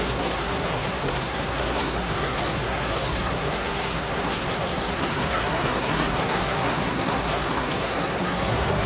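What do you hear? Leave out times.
A rain shower falling steadily, an even hiss of drops.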